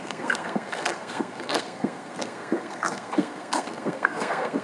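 A person chugging beer from a glass bottle: a string of irregular gulps and swallows.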